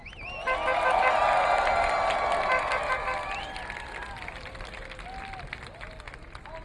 Thousand Protesters gather making event, Everyone singing protest songs, Selling ice cream diner, Shouting slogans, Binaural recordings, Sony Pcm d50+ Soundman OKM II
Taipei City, Zhongzheng District, 林森南路地下道, 10 October